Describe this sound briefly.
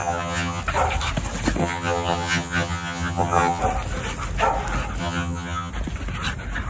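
Dogs wrestling in play, panting.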